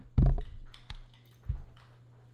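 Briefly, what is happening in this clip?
Handling knocks as a camera is set down on a stone countertop.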